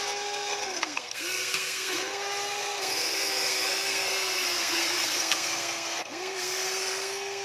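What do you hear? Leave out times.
Huina remote-control toy excavator's electric motors whining as the boom, arm and bucket work.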